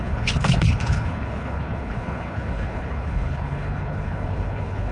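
A quick rattle of four or five sharp clicks from a plastic pill bottle handled in the hand, about half a second in, over a steady low rumble.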